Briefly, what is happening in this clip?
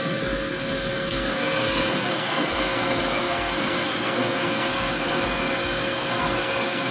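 RevAir reverse hair dryer running, a steady rush of air with a steady hum as the wand sucks a section of wet hair dry.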